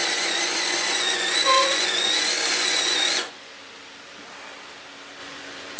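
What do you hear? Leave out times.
Built-in conical burr grinder of a De'Longhi La Specialista espresso machine grinding beans into the portafilter.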